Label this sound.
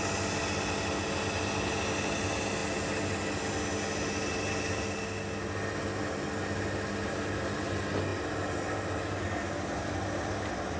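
bandsaw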